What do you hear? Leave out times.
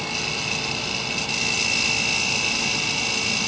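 Electric starter with a solenoid-engaged shaft spinning the compressor of a turbocharger-based turboshaft gas turbine.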